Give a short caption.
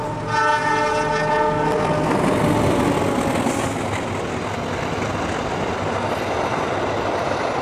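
Argo Parahyangan express train's diesel locomotive sounding its air horn in two blasts.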